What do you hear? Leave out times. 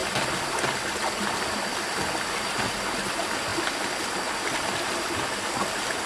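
Steady rushing of a forest stream: an even, constant wash of flowing water.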